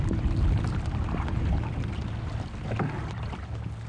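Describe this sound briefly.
Heavy rain spattering on lake water and on a canoe, with many sharp drop hits over a low rumble.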